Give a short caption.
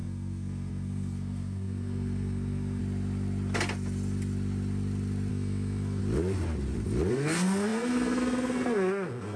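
Citroën C3 rally car's turbocharged four-cylinder engine running at a steady idle, blipped sharply a few times.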